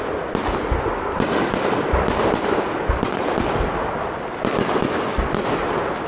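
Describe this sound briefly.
Starmine fireworks barrage: aerial shells bursting in rapid succession, sharp bangs over a continuous crackling haze.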